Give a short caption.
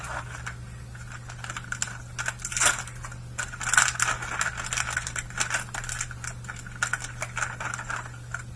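A foil trading-card pack being torn open and handled: the wrapper crinkles, and the hard plastic slab of a graded card inside clicks and clatters in a run of irregular small clicks.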